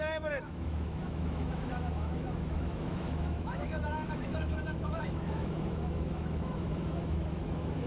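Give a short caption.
A passenger launch's engines running with a steady low throb, under storm wind buffeting the microphone and rough water rushing past the hull.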